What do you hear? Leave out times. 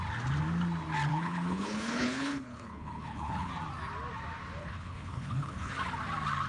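Drifting cars, a BMW 3 Series saloon and a Mazda MX-5: engines revving up and down while the tyres squeal in a long, wavering screech through most of the stretch.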